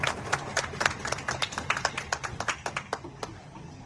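Hands clapping in quick, separate claps that thin out and stop about three and a half seconds in, as applause at the close of an oath, over a low murmur in a large hall.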